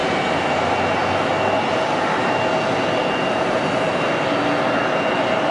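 Twin turbofan engines of an Embraer E175 regional jet running as it lands: a steady rush of jet noise with a faint whine held through it.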